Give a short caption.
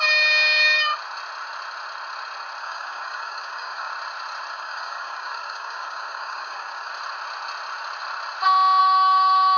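Trix V160 model diesel locomotive's DCC sound decoder playing through its small onboard speaker, thin with no bass.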